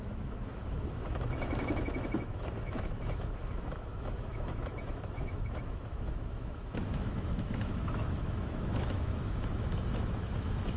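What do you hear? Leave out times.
Motor scooter running along a road: a steady low rumble, with a couple of faint ticks.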